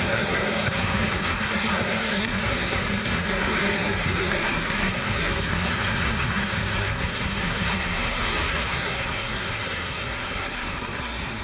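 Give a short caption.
Two-stroke motard motorcycle accelerating hard through the gears.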